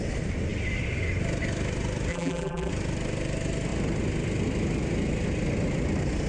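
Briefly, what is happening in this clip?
Racing kart's engine running hard at race speed, heard from on board the kart under heavy wind and track noise.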